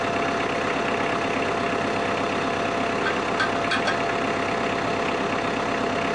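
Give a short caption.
Kubota L3940 tractor's diesel engine running at a steady speed, with a steady tone held over the engine noise.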